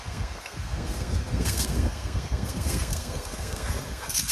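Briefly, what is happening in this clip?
Wind buffeting the microphone, a steady low rumble, with a few brief hissing bursts scattered through it.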